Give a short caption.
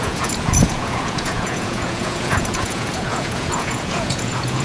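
Dogs playing and wrestling on grass: faint, short, scattered dog play noises.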